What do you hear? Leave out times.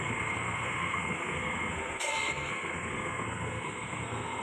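Mahindra Novo tractor engine idling steadily.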